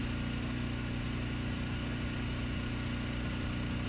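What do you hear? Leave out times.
Stock 13 hp single-cylinder Predator engine on a Backwater Swomp Lite longtail mud motor running at a steady speed, pushing a jon boat, with an even, unchanging engine note.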